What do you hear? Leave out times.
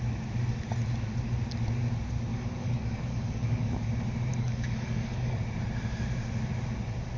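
Passenger train running along the track, heard inside the carriage: a steady low rumble.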